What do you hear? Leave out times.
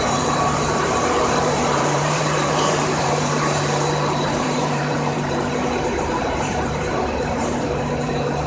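Passenger coaches of an arriving express train rolling past close by, a steady rumble and rattle of wheels on rail.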